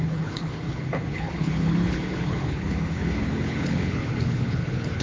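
Road traffic: a motor vehicle's engine running with a steady low drone, with a few faint light clicks over it.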